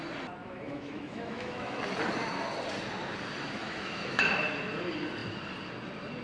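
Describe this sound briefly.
Floor shuffleboard discs sliding over a wooden hall floor and clacking against other discs, several sharp knocks spread through.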